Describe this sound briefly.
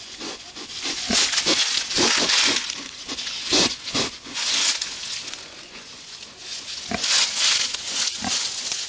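Pigs rooting and snuffling through undergrowth right at the microphone, rustling leaves and stems in an irregular stream of close, noisy bursts.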